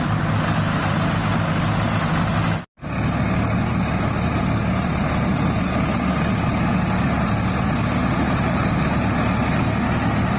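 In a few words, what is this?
tractor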